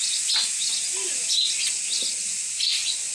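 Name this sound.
bird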